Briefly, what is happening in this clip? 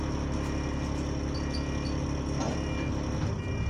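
Bus engine running steadily, heard from inside the passenger cabin as a low hum.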